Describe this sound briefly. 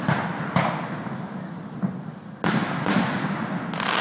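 Aerial fireworks shells bursting in a series of sharp bangs, about eight in all.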